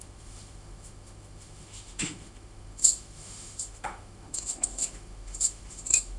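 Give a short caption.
Small resin and paper embellishments clicking and rattling lightly as fingers sort through a box of them.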